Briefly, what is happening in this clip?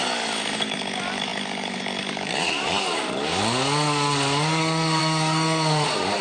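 Two-stroke chainsaw running and cutting into a wooden log.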